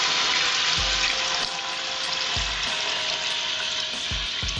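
Water pouring in a steady stream from a plastic bowl into a stainless steel stockpot, with a few dull low knocks.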